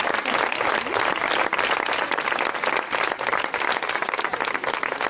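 Audience applauding: many hands clapping irregularly, the clapping thinning out near the end.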